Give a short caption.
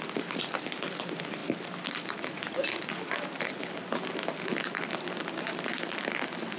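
Light rain: irregular drops tick and patter over a soft hiss of rain on wet pavement.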